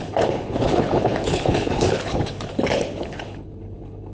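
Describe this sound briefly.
Small die-cast toy cars clattering and rattling against each other and a plastic storage box as they are rummaged through.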